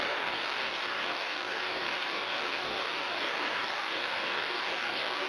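A steady, even hiss with no breaks or changes.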